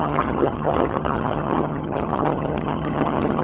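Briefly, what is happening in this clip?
Ocean water splashing and rushing, with wind buffeting the microphone of a surfer's POV camera in the surf.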